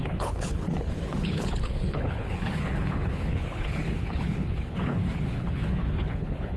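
Wind buffeting the microphone in a steady low rumble, with a few short clicks scattered through it.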